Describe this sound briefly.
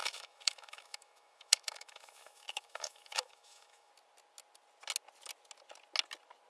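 Pine strips and dominoes being fitted together and set down on a plywood tabletop, played back sped up: quick, irregular light wooden clicks and knocks, with a faint steady tone underneath.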